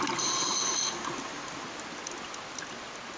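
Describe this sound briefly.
Underwater reef ambience: faint scattered clicking over a steady hiss.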